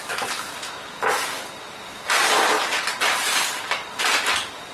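Cardboard candy boxes and plastic sweet packets being slid and shuffled across a wooden table, in several short rustling bursts, the loudest and longest about two seconds in.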